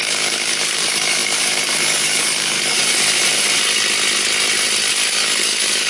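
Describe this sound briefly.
Stihl chainsaw on a micro chainsaw mill ripping lengthwise through wild black cherry, a hard wood, on a freshly touched-up chain, its engine pitch wavering up and down under load.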